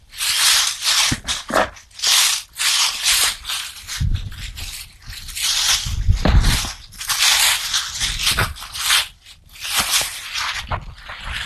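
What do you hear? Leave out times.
Thin plastic bag crinkling and rustling in irregular bursts as it is handled.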